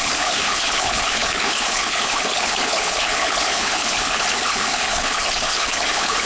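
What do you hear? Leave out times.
A shallow stream running over rocks, a steady, even water sound.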